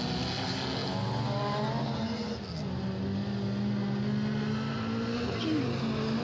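Dirt-track racing car engines running hard at high revs, their pitch rising and falling as the drivers shift and lift, with noticeable drops about two and a half seconds in and again near the end.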